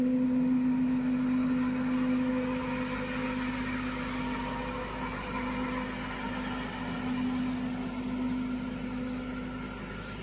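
Compact tractor engine running with the fan of a rear-mounted 200-litre air-blast mist sprayer blowing, a steady hum with a constant tone and a rush of air.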